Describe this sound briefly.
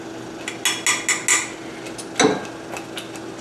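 Metal spoon tapping and scraping against a stainless steel saucepan of barbecue sauce.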